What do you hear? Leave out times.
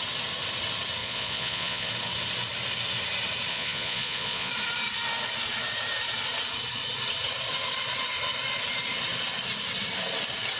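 Large band saw ripping a timber beam: a steady, loud hiss of the blade cutting through wood over the steady running of the Ruston Hornsby diesel engine that drives it.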